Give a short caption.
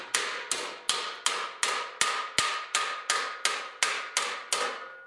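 Hammer blows on a steel checker plate clamped in a vise, bending its edge over.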